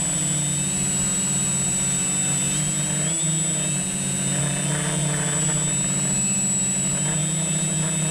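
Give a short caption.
Multirotor drone's motors and propellers running with a steady, loud buzzing whine, heard from the drone's own camera.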